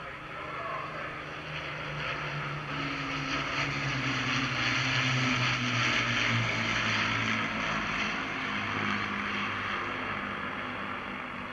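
The four-engined drone of two Avro Lancaster bombers' Rolls-Royce Merlin V12 engines flying past overhead. It grows to its loudest about halfway through, then fades as the pitch sinks a little.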